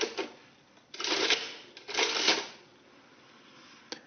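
Olivetti Summa 15 mechanical adding machine: a quick run of key clicks ends about half a second in as a number is entered on its keyboard. Then come two longer mechanical strokes about a second apart, the hand-operated side lever being pulled and returning to run the add-and-print cycle. There is a single click near the end.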